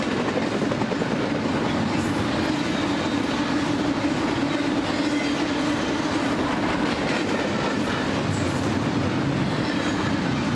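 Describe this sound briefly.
Double-stack intermodal container train's well cars rolling past at a steady speed: a continuous loud rumble of steel wheels on rail with scattered clicks and faint high whines gliding up and down here and there.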